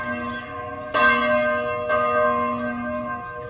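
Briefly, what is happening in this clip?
Colima Cathedral's church bells ringing a festive repique: several bells struck in quick succession, their tones ringing on and overlapping.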